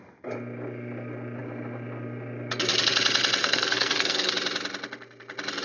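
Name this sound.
drill press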